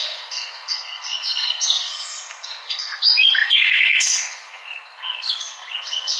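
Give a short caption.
Common nightingale singing: varied phrases of rapid repeated notes, trills and whistles, separated by short pauses.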